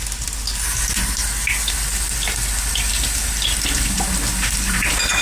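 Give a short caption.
Walnut-filled dough pastries frying in hot sunflower oil: a steady sizzle with many small pops and crackles.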